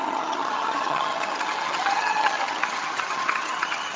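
A large seated audience applauding: steady, even clapping that eases off slightly near the end.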